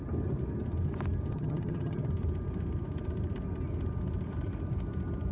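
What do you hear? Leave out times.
Jet airliner's engines and runway roll heard from the cabin during the landing rollout.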